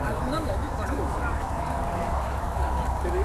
field near Manheim, Germany - climate camp, common dinner time
a team was cooking food in huge pots all evening. people eating, sounds of tin plates and relaxed conversations, at the Klimacamp Manheim.
(Sony PCM D50, DPA4060)